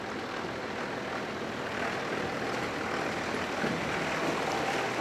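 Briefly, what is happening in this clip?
Pickup truck engine running as it drives through a shallow creek, with water splashing and rushing around the tyres. It grows steadily louder as the truck approaches and passes close by.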